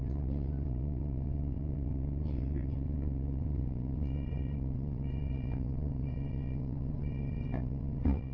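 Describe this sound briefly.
A bus engine idling at a stop.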